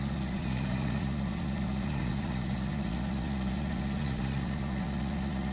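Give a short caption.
Massey Ferguson GC1710 sub-compact tractor's three-cylinder diesel engine running steadily while it powers the backhoe digging out a stump.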